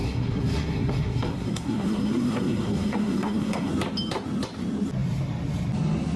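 Forging power hammer striking red-hot steel held in tongs, in a steady series of about two blows a second over the low running rumble of the machine.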